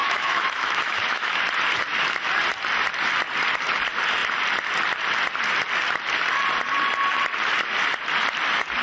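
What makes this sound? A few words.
audience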